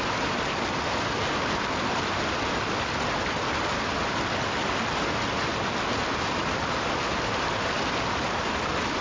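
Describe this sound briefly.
Shallow creek water running over rocks and stones: a steady, even rush.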